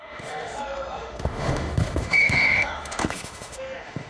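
Edited football sound montage: several sharp thuds of a football being kicked and bounced, a short steady whistle blast a little past halfway, and voices underneath.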